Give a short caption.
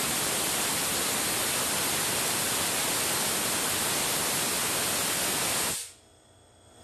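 Spark-gap Tesla coil firing, its arcs making a loud, even crackling hiss.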